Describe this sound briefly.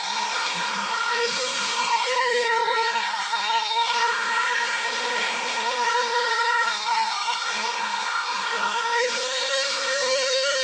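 Katsu trim router spinning at speed on a CNC machine while milling wood.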